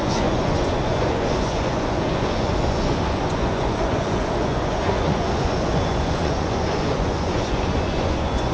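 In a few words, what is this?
ambient noise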